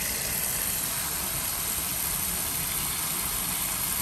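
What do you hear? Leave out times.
Kitchen tap water running hard onto Chinese kale leaves in a stainless-steel bowl in the sink.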